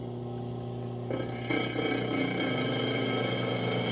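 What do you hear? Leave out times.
Hi-Tech lapidary trim saw running at about 3,250 RPM with a steady motor hum.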